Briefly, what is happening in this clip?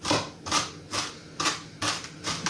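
Chef's knife chopping onion finely on a plastic cutting board.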